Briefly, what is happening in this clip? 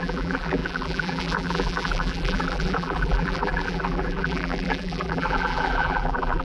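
Mountain bike ridden along a muddy singletrack: a steady rush of tyres through sticky mud and wind on the microphone, with the bike rattling over the ground and a couple of sharp knocks from bumps.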